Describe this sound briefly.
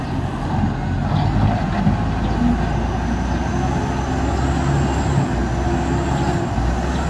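Compact wheel loader's diesel engine working under load as it pushes a pile of dirt, the engine note rising and falling with the effort, with a few sharp knocks.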